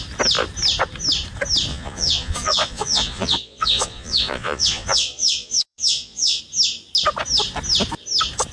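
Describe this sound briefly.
Baby chicks peeping.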